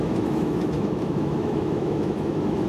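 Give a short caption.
JR Hokkaido 789 series electric express train heard from inside the passenger car while running: a steady rumble of wheels on the rails with faint scattered clicks.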